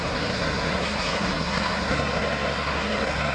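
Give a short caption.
International Harvester 484 low-profile tractor engine running steadily as the tractor is driven slowly, its note shifting a little in pitch several times.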